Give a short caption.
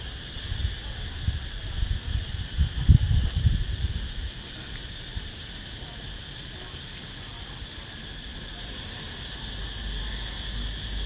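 Insects chirring steadily at a high pitch, an unbroken trill that holds on throughout.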